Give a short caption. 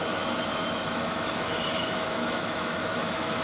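Steady background room noise: an even hiss with a faint constant hum tone running underneath.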